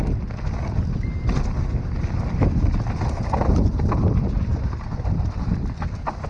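Mountain bike rolling fast down a rough dirt singletrack: tyre rumble and wind buffeting the microphone, with scattered rattles and clacks as the bike hits rocks and roots, mostly in the middle and near the end.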